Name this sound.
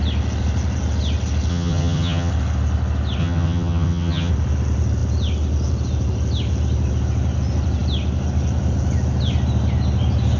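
bird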